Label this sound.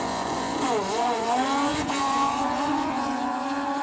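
motorcycle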